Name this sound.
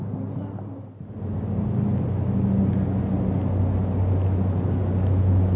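outdoor ambience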